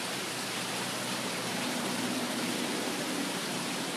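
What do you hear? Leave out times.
Fountain jets splashing into a stone basin.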